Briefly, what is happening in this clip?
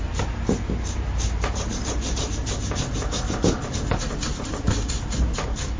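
A stiff flat paintbrush dry-brushing the sculpted fur of an action-figure arm: rapid, scratchy rubbing strokes of the bristles.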